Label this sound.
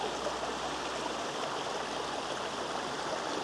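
creek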